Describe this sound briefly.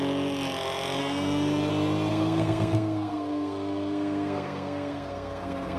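BMW E36's engine held at high revs, its pitch wavering up and down, while the spinning rear tyres squeal in a smoky burnout.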